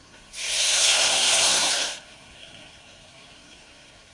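A cup of water poured into a hot pressure cooker of freshly roasted broken wheat and moong dal, giving a loud splashing hiss for under two seconds. After it, a faint trickle as the steel measuring cup is refilled from a jug.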